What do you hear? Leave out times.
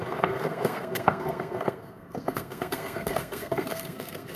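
Wire whisk beating cake batter in a mixing bowl as flour is worked in: a fast, continuous run of scraping and clattering strokes that stops briefly a few times.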